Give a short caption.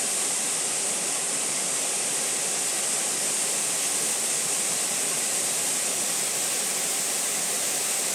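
Waterfall running steadily: an unbroken rush of falling water.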